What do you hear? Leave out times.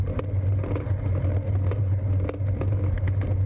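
Loud, steady low rumble of a bicycle rolling along a concrete sidewalk, picked up through a GoPro camera housing clamped to the seat post, with scattered short knocks from bumps and joints in the pavement.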